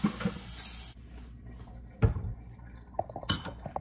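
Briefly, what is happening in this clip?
Kitchenware clatter: a utensil scraping a skillet onto a plate, with clinks and knocks of dishes and a stemmed glass on a granite counter.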